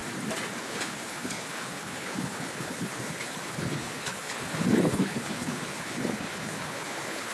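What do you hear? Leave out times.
Heavy hailstorm: a dense steady hiss of hail and rain pelting car bodies and the awning roof, full of sharp ticks of individual hailstones.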